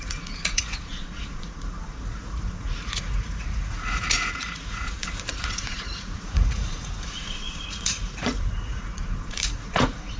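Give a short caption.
Bonsai scissors snipping through Satsuki azalea roots.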